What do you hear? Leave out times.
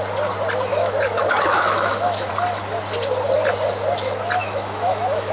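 Outdoor bush ambience of many birds chirping and calling, with a steady high insect ticking underneath.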